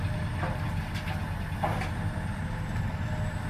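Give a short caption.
Diesel engines of a Cat 365B hydraulic excavator and a rigid dump truck running steadily under load while the excavator loads the truck.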